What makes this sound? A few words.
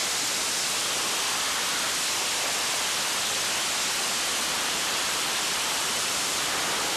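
wind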